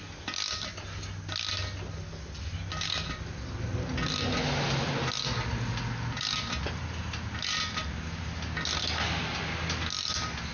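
Hand ratchet driving a spiral tap through a guide bushing into an LS engine block's head-bolt hole to cut threads to full depth. A short burst of ratchet clicks comes on each back-swing, about once a second.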